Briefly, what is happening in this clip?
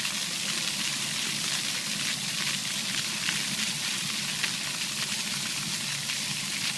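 Splash-pad fountain jets spraying up and falling back onto wet pavement: a steady hiss of water.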